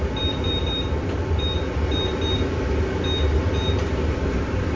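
Oven control panel beeping with each key press as the temperature is set to 375°F for preheating: a string of short, high beeps at uneven intervals over the first four seconds, above a low steady hum.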